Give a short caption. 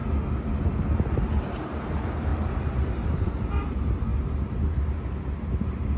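Steady road noise of a car driving along a city street: a low engine and tyre rumble, with other traffic going by.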